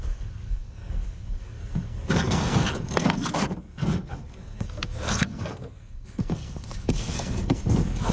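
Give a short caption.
Clattering and scraping as salvaged items (aluminium baseball bats, a power tool and a cardboard box) are loaded and shoved around in a pickup truck's bed, in irregular bursts over a steady low rumble.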